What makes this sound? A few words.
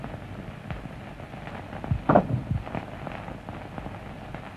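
soundtrack noise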